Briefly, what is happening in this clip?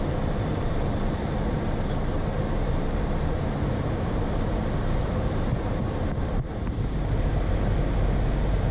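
Steady flight-deck noise of a Boeing 737-400 in flight: a constant rush of airflow and machinery.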